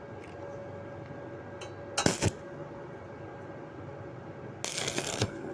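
Stick-welding arc crackling in two short bursts, each well under a second, as a flux-coated electrode is struck on steel plate to lay tack welds at the joint.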